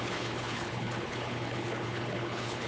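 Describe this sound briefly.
Handling noise: rustling and scattered small clicks as a carbon-fibre racing quadcopter is worked out of a tight foam insert in its case, over a steady low hum.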